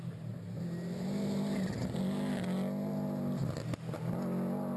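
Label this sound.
rally car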